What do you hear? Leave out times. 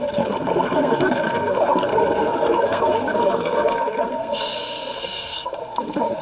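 A scuba diver breathing through a regulator underwater. Each breath is a short hiss on the inhale.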